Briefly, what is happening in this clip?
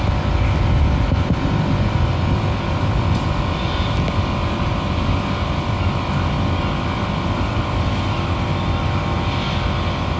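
Steady mechanical hum with a low rumble.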